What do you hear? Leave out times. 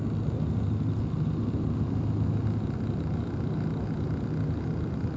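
Steady low outdoor rumble of background noise, with no distinct events.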